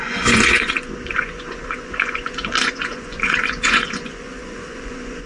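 A man drinking beer from a can in a string of gulps and swallows with the liquid sloshing in the can, the strongest about half a second in.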